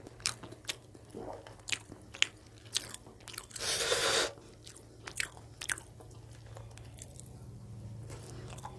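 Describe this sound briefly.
Close-miked chewing and crunching as a man eats chicken gizzard curry with roti by hand, with many sharp wet mouth clicks and smacks.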